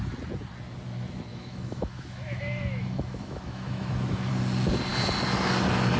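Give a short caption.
X-Air Hawk ultralight's engine and propeller at full take-off power during a short-field take-off run on grass, growing louder as the aircraft nears.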